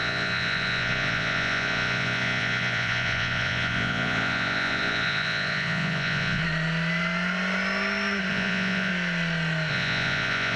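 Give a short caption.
Motorcycle engine heard from the bike itself while riding through bends, its note rising and falling with the throttle.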